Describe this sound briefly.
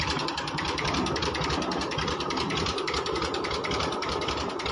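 Massey Ferguson 1035 DI tractor's three-cylinder diesel engine running steadily at idle with an even chugging beat, soon after a cold start from standing unused for a year.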